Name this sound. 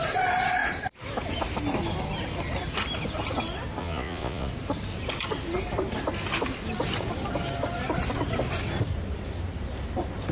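chicken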